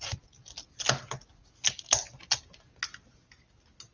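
Irregular clicks, taps and short scratchy rustles of a shipping box of records being opened by hand, as its packing is worked loose.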